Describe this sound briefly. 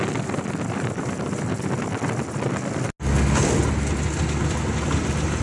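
Cabin noise of a small single-engine high-wing airplane, its engine and propeller running while it rolls across a grass airstrip.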